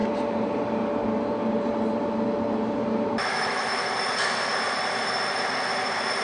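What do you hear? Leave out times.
Overhead crane hoisting a metal container cover: a steady mechanical hum with a few fixed tones.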